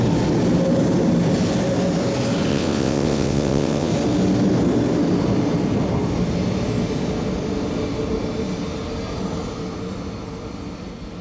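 500 Series Shinkansen accelerating out of a station: the cars roll past with a steady running rush and a faint hum from the traction motors. The tail car passes about five seconds in, and the sound then fades as the train pulls away.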